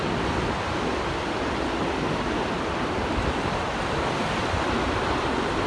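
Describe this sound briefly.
Ocean surf breaking and washing up the beach in a steady rush.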